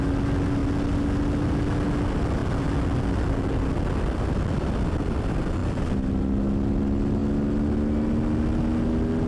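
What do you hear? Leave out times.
2009 Yamaha R1's crossplane inline-four accelerating hard through the gears.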